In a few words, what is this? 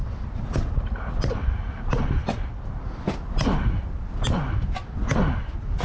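machete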